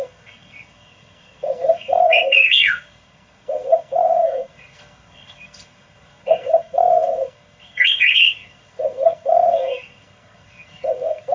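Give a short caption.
Spotted dove cooing repeatedly.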